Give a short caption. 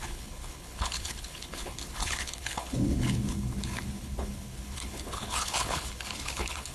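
Cotton-gloved hands handling a Sony A6400 mirrorless camera: fabric rustling against the body, with scattered sharp clicks and taps as the tilting rear screen is swung open and flipped up.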